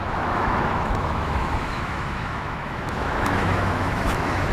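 Road traffic passing on the street: a car's tyre and engine noise swelling and easing, then building again near the end as another vehicle approaches.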